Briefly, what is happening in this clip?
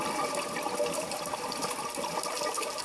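A scuba diver breathing through a regulator underwater.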